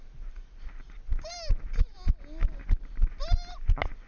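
A small animal crying close to the microphone: two short calls that rise and fall in pitch, about two seconds apart, amid repeated sharp knocks and bumps.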